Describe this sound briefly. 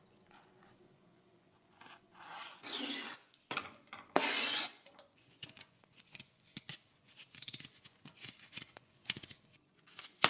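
Kitchen knife working through raw salmon: intermittent short scraping and slicing strokes with light taps of the blade on the board, a few longer, louder scrapes.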